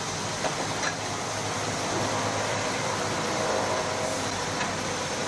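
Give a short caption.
Double disc grinding machine running, grinding connecting rods under a coolant spray.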